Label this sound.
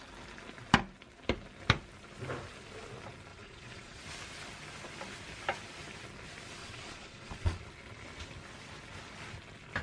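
sizzling food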